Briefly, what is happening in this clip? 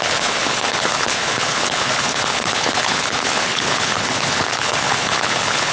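Steady heavy rain falling, with many sharp, irregular taps of single drops striking close by.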